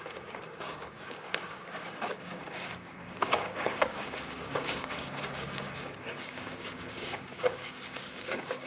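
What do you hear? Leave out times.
Handling noise from a Trend Airshield Pro's fabric hood and plastic headgear as its elastic edge is worked around the visor rim: fabric rubbing with scattered light plastic clicks and knocks.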